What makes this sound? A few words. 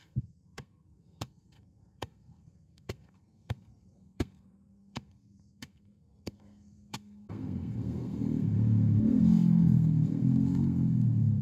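chopping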